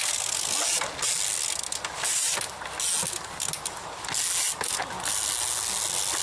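Trials bike freewheel hub ratcheting in a loud, high buzz, coming in short bursts that start and stop as the rider pedals and coasts between hops, with a few sharp knocks.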